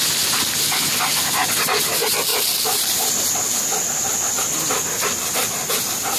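A dog panting, faint quick breaths about three a second.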